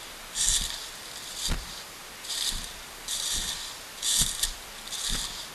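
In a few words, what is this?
footsteps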